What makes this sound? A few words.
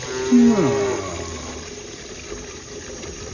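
cow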